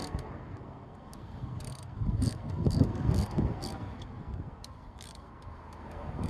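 Scattered metallic clicks and clinks of hand tools, coming in an irregular run about one and a half to three and a half seconds in, as the indicator mounting on the motorbike's front fork is tightened.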